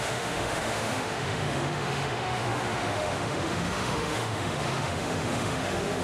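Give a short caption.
Several dirt semi late model race cars' V8 engines running hard at racing speed, a loud, steady mix of engines with no let-up.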